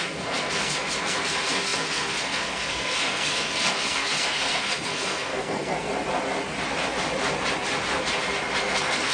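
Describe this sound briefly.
An electric dog-grooming tool's motor runs continuously with a hiss and a faint whine.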